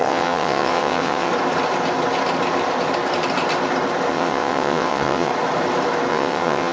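Knee milling machine's spindle running steadily in back gear (low range) for power tapping a 3/8-16 thread, a gear whine with several held tones. A single sharp click about six and a half seconds in.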